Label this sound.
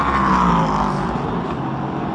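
race car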